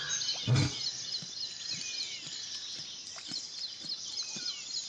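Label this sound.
lion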